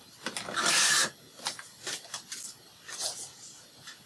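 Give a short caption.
Paper being handled and slid across a craft mat: a string of short rustles and scrapes with small taps.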